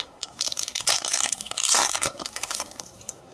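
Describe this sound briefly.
Foil trading-card pack being torn open and its wrapper crinkled.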